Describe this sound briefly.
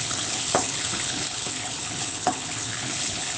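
Oil sizzling in a non-stick pan as a tempering of chana dal, mustard seeds, cumin and green and dried red chillies fries, stirred with a spatula that ticks against the pan a few times.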